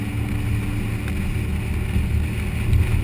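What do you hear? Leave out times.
Motorboat engine running under way, with water rushing past the hull and wind on the microphone.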